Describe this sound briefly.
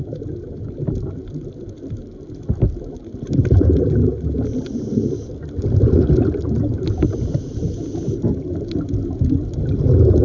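Scuba diver breathing underwater through a regulator: a hissing inhale.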